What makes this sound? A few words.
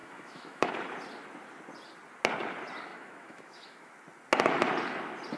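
firecracker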